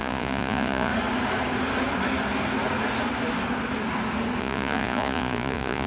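Several street-stock race car engines running together in a steady drone as they lap the track, under indistinct voices.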